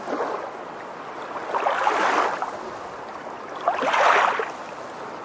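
Shallow water sloshing and lapping in three short swells, about two seconds apart, over a faint steady hiss.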